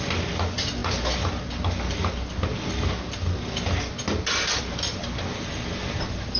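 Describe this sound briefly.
Sashimi knife tapping and scraping on a cutting board as flounder fillets are sliced, with scattered light clicks and a few louder clatters.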